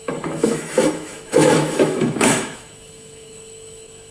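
Plastic basket of an Instant Vortex Plus dual air fryer being pushed back into its drawer slot, with a few knocks and rattles as it slides in. It ends in a sharp click about two and a half seconds in as it seats.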